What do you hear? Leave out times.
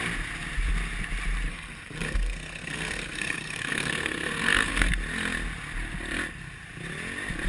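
Honda CRF450R's single-cylinder four-stroke motocross engine, revving up and down as the bike is ridden hard around a dirt track. Heard from a helmet-mounted camera.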